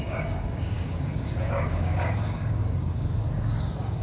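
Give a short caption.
Animal calls over a low steady rumble.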